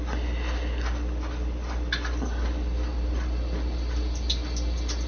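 Soft close-up rustling with scattered faint clicks and crackles over a low steady hum.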